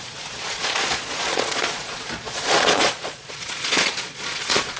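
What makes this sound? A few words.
plastic wrap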